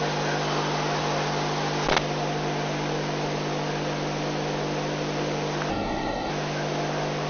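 Steady low electrical hum with a faint hiss, broken by one sharp click about two seconds in.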